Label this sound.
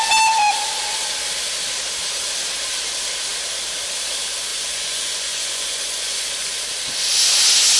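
steam locomotive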